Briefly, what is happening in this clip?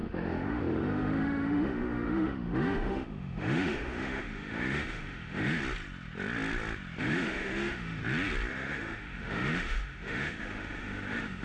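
Yamaha YZ250F four-stroke single-cylinder motocross bike running hard around a track, the engine revving up and dropping back again and again as the throttle is opened and closed.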